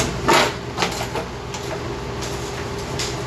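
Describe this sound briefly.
A person eating fast food at a table.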